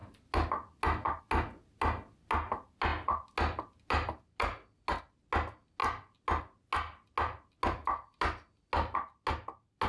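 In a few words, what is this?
adze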